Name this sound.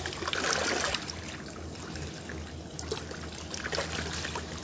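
water lapping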